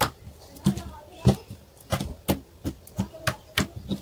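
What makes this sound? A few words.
slime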